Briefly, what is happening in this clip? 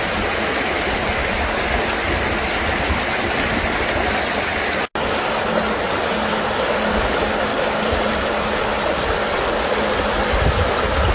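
Shallow mountain stream rushing and splashing over rocks, a steady flowing-water sound.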